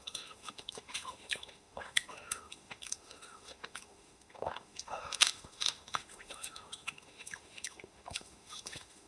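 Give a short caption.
Close-miked eating sounds.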